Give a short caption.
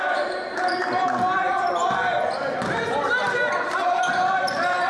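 Sound of an indoor basketball game: the ball bouncing and players moving on the hardwood court, under overlapping shouts and chatter from players and spectators, echoing in a large gym.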